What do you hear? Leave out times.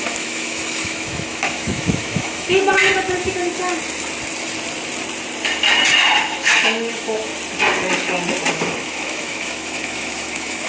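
Marinated pork and fish balls sizzling steadily on an electric samgyupsal grill pan, with metal tongs clicking and scraping against the pan and plates now and then.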